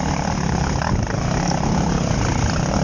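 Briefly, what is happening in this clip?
Yamaha dirt bike engine running hard under changing throttle on a trail ride, its pitch rising and falling, heard close up from a helmet-mounted camera.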